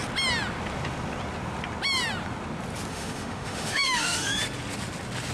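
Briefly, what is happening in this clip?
Animal calls.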